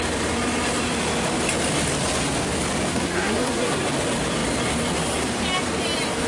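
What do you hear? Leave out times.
Loaded autorack freight cars of a CSX train rolling past at close range: a loud, steady rumble and clatter of steel wheels on the rails, with a pitched hum that fades out and back in.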